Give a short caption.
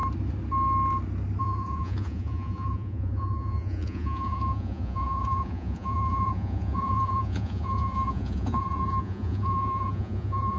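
Heavy truck's reversing alarm beeping in a steady, evenly spaced series over the low rumble of its diesel engine.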